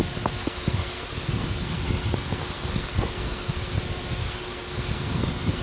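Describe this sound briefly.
Wind buffeting a camcorder's built-in microphone, a low uneven rumble broken by irregular knocks from handling the camera while walking.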